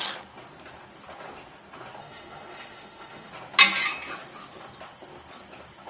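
Spatula stirring and scraping stir-fried vegetables around a wok, with a sharp clank of the spatula against the wok at the start and another about four seconds in.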